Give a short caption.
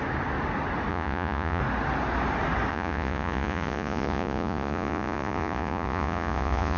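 Road traffic on a busy city street: cars, a taxi and a van driving past.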